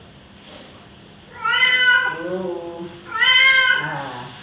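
Ginger domestic cat meowing twice, each call about a second long and dropping in pitch at the end: begging while food is being dished up beside it.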